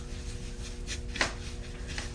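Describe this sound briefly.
Round wax brush scrubbing soft dark wax into a raised, textured paste surface: a continuous scratchy rubbing.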